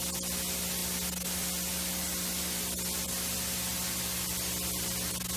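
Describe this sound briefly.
Steady analog VHS-style tape hiss with a low electrical hum underneath and faint crackles here and there.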